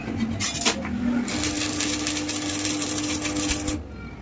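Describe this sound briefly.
Stick (shielded metal arc) welding on a steel square-tube frame.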